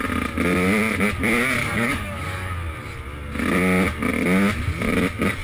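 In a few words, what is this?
dirt bike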